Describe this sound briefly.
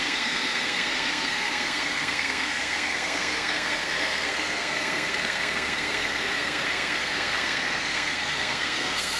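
Sawmill band saw running with its blade cutting lengthwise through a teak log: a steady machine drone and cutting noise.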